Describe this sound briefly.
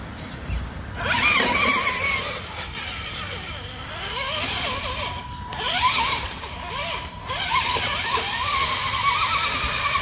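Radio-controlled crawler truck's electric motor and gears whining, the pitch rising and falling with the throttle, inside a corrugated metal culvert pipe.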